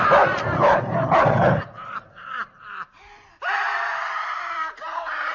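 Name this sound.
man screaming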